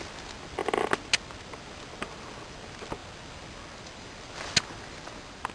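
Scattered clicks, scrapes and rustles of hands working a wooden stick with a Swiss Army knife, over a steady hiss. There is a small cluster of clicks about a second in, and the loudest click comes about five seconds in.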